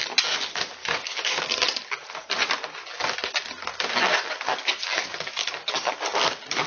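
Inflated latex 260 twisting balloons rubbing and squeaking against each other as they are twisted and tied together: a dense, unbroken run of short scrapes and squeaks.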